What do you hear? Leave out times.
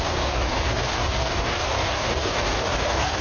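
Shallow rocky stream rippling and gurgling steadily over stones.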